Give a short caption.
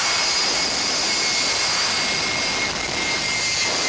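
Zipline trolley pulleys running along a steel cable, a steady whine that slowly falls in pitch as the trolley loses speed, over wind rushing past the microphone.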